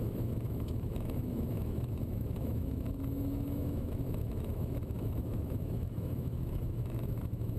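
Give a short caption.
BMW E36 320i's straight-six engine running under track driving, heard from inside the cabin over dense road noise.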